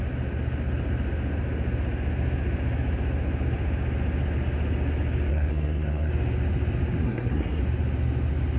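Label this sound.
rail grinder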